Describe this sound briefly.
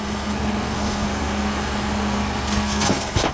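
MIG welding setup on steel tubing with a steady machine hum.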